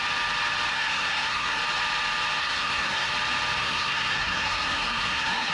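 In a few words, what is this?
milling machine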